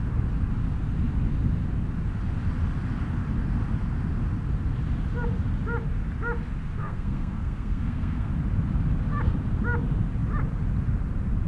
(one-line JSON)
{"title": "Poste-de-secours-Piemansons-Plage, Camargue, Arles, Frankreich - The sea and an army helicopter", "date": "2021-10-19 13:40:00", "description": "At this time of the year only few people around. Some fishermen (the dog of one can be heard). An army helicopter passing overhead, probably on patrol along the coastline. Binaural recording. Artificial head microphone set up in the windshade of the Poste-de-secours building. Microphone facing west. Recorded with a Sound Devices 702 field recorder and a modified Crown - SASS setup incorporating two Sennheiser mkh 20 microphones.", "latitude": "43.35", "longitude": "4.78", "altitude": "1", "timezone": "Europe/Paris"}